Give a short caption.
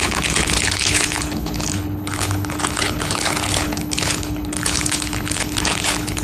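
Clear plastic jewellery pouches crinkling and rustling as hands pick up and handle them, with irregular crackle throughout.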